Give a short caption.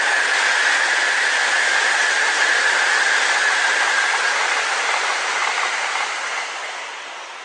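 Tokaido Shinkansen bullet train passing at speed.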